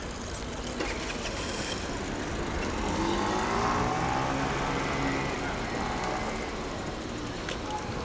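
A motor vehicle's engine passing close by, rising in pitch about three seconds in and holding for a few seconds before fading. Underneath is a steady low rumble of wind on the microphone.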